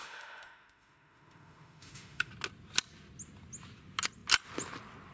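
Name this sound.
carbine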